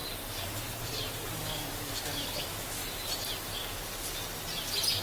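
Small birds chirping outdoors: scattered short, high chirps over a low steady hum, with louder calls starting near the end.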